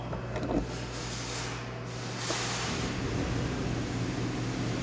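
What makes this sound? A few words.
machine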